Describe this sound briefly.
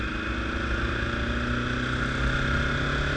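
Honda CBR1000RR's inline-four engine running while riding.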